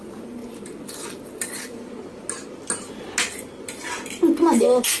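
Metal forks clinking and scraping against plates as noodles are picked up and eaten, with several sharp clicks spread a second or so apart. A short vocal sound comes near the end.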